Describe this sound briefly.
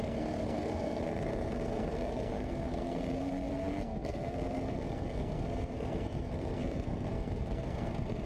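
Dirt bike engine running steadily at cruising speed, its note rising and falling briefly a couple of times, with wind noise on a helmet-mounted microphone.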